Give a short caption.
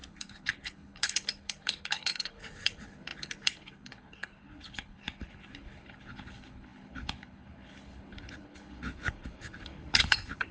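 Hand tools and small metal parts clinking and tapping at irregular intervals during motorcycle engine work, short sharp metallic clicks.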